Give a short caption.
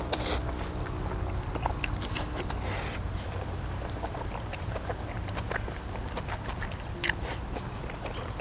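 A person chewing and crunching a mouthful of boiled pork and raw vegetables.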